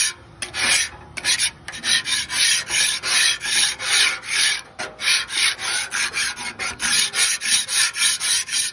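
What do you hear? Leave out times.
A hand scraper scraping loose rust off the rusted steel cooking top of a 36-inch Blackstone griddle in repeated strokes.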